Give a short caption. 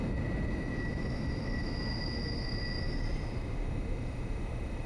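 Busan Metro Class 1000 electric train pulling into an underground station platform.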